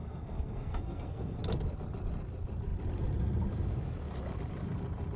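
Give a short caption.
Steady low rumbling noise.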